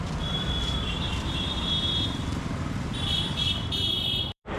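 Road traffic with a steady low rumble and vehicle horns honking, one long honk and then three short ones. The sound cuts out completely for a moment near the end.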